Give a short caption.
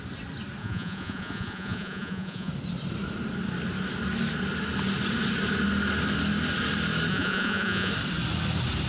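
Outdoor background noise with a motor vehicle going by.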